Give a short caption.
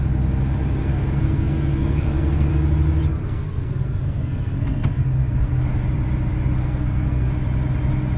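Freightliner Classic semi truck's diesel engine running under load as the truck is driven, heard from inside the cab.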